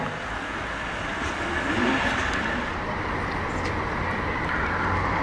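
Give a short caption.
Steady hiss and rumble around a narrow-gauge steam train standing at a station platform.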